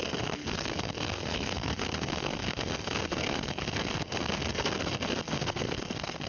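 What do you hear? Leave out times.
Caterham Seven race car engine heard from an onboard camera. The engine note falls away on a lift for a corner.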